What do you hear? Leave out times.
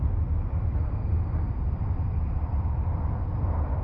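Bangkok Airport Rail Link electric train heard from inside the carriage while running at speed: a steady low rumble of wheels on rail.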